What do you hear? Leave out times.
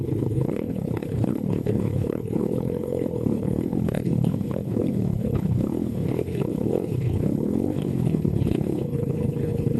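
125cc pit bike's single-cylinder engine running close up under the rider, its pitch rising and falling with the throttle.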